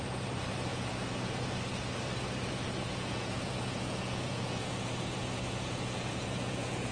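Farm tractor engine running steadily under load while driving a New Idea two-row corn picker with sheller through standing corn: a constant low engine drone under the even rushing noise of the picker's machinery working.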